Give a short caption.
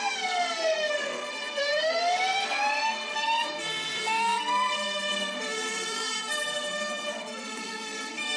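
Fire engine siren sounding loudly.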